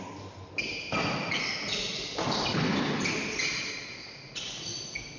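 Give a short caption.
Badminton doubles rally: rackets striking the shuttlecock in several sharp hits, mixed with short high squeaks of sports shoes on the court floor.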